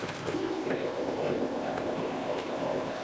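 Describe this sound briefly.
Indistinct people's voices.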